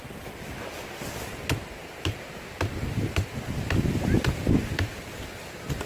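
Seven sharp wooden knocks at a steady pace of about two a second, a blade striking the top of a forked wooden stake.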